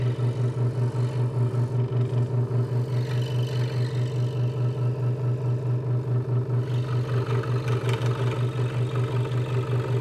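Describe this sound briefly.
Hegner Multicut 2S scroll saw running at a steady, fast-pulsing hum, its blade cutting letters out of a thin wooden board. The hiss of the blade in the wood comes and goes several times as the board is turned and fed.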